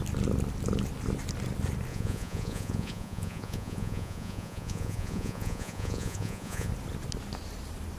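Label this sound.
cat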